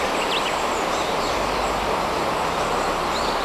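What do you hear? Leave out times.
Steady rush of river water running over a rocky riffle.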